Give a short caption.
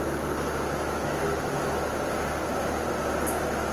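Peterbilt 351 semi truck's engine idling steadily with a loping idle after a cold start.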